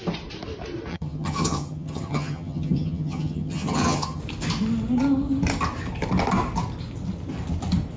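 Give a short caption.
Dogs gnawing on chews, making irregular clicking and crunching noises.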